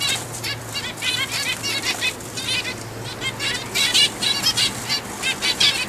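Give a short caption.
Flock of zebra finches calling.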